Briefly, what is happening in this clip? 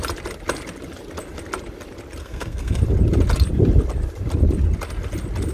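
Bicycle rattling and clicking steadily as it is ridden over a rough surface.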